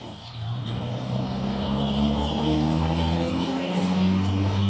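A car engine running, its low pitch climbing slowly and the sound growing louder toward the end.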